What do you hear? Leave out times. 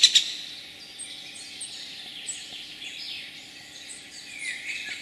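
Several small birds singing and calling at once in a morning chorus, a busy overlapping mix of high chirps and trills.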